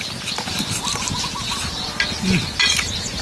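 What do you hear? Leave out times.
Eating sounds: roast duck being pulled apart by hand and chewed, with scattered short clicks and smacks.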